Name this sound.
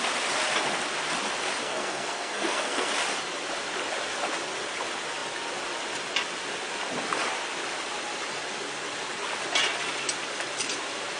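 fish splashing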